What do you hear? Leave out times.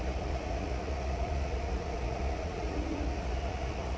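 Taichung MRT Green Line train running between stations, heard from inside the car: a steady rumble of wheels and running noise.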